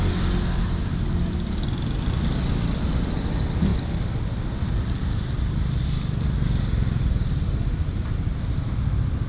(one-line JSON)
{"title": "Beichen St., Magong City - Garbage truck", "date": "2014-10-21 13:23:00", "description": "Garbage truck, Next to the market", "latitude": "23.57", "longitude": "119.57", "altitude": "20", "timezone": "Asia/Taipei"}